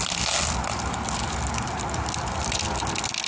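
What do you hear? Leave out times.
Foil-faced bubble-wrap insulation being peeled back off a beehive's top bars, crinkling and crackling in several bouts as the sticky propolis holding it tears loose.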